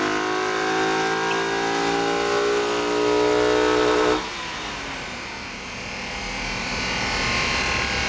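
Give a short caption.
BMW E39 M5 4.9-litre V8, swapped into an E36 Compact, running on a chassis dyno.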